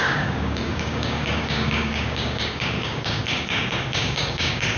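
Percussive massage strokes: the masseur's palms pressed together strike the client's head and face in a fast run of sharp claps, about four or five a second, after one louder snap near the start.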